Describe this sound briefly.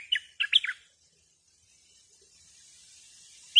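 Bulbul singing.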